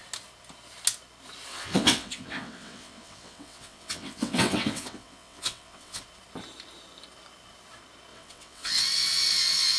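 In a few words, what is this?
toy electric motor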